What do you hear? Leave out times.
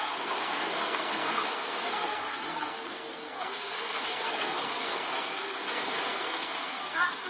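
Steady rushing of running water, with faint voices murmuring in the distance.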